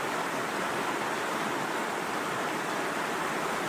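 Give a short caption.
Mountain river rushing through whitewater rapids: a steady, even rush of fast-flowing water.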